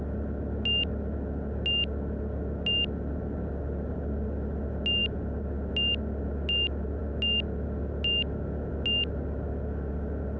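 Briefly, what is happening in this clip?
Rotax 912 iS engine of a Van's RV-12iS droning steadily at climb power just after takeoff.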